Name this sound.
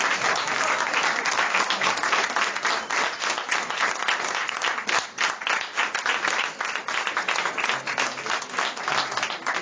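applause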